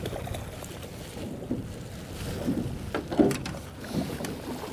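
Water lapping against the hull of a small drifting boat, with wind on the microphone. A few short knocks come through it, the loudest about three and a half seconds in.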